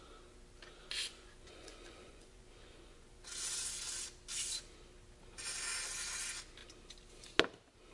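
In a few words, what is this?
spray can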